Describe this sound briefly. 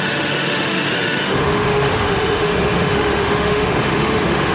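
LS MT573 tractor's diesel engine running steadily beside its three-shank ripper.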